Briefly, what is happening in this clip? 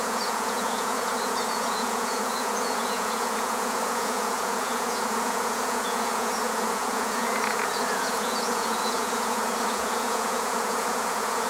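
A honeybee swarm issuing from a hive: the steady, dense buzzing of a great many bees leaving the colony at once.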